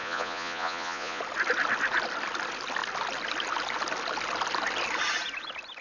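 Fountain water splashing and trickling, with a scatter of short chirping sounds over it; it fades out shortly before the end.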